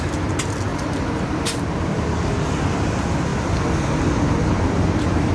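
Steady road traffic noise from vehicles passing on a multi-lane road, slowly growing louder.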